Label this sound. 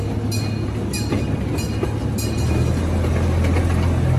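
vehicle engine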